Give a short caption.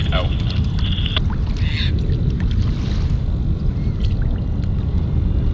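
Steady wind rumble on the camera microphone on open water.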